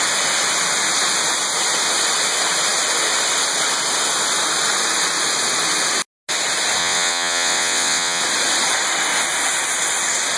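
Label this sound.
stream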